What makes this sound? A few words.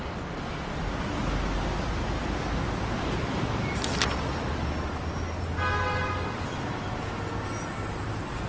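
traffic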